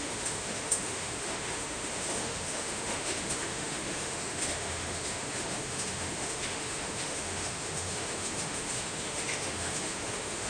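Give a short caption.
Soft rain falling steadily on a tin roof.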